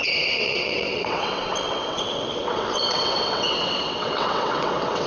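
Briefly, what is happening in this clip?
Table tennis rally: the celluloid ball clicking off the bats and the table in a string of sharp hits, several of them leaving a high ringing ping.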